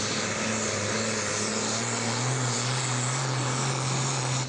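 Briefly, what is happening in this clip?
Diesel engine of a pulling tractor at full throttle under heavy load as it drags a weight-transfer sled, loud and steady.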